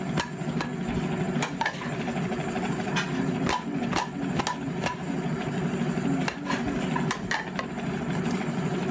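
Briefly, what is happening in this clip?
Utensils being handled and wiped clean with a cloth: many irregular clinks and knocks over a steady background hum.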